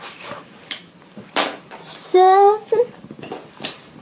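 Light knocks and rustles of shoes being pulled on by hand, with a sharp breathy burst and then a girl's short vocal sound of effort a little past halfway, the loudest sound.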